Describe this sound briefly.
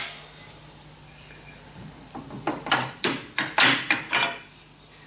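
Steel clanks and clinks from a Hossfeld-style tube bender and its steel tube being worked through a bend.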